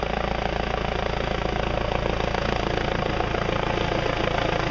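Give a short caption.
Medevac helicopter hovering low overhead: a loud, steady noise of main rotor and engine.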